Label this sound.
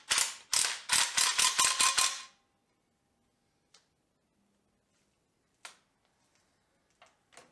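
impact driver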